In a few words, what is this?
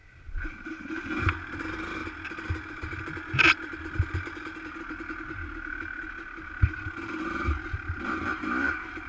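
dirt bike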